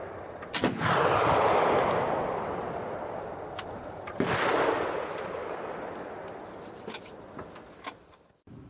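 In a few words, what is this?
rifle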